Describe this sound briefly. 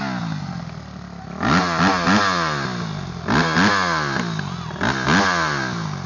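Dirt bike engine revved in a series of sharp throttle blips, about six, each rising and dropping back in pitch.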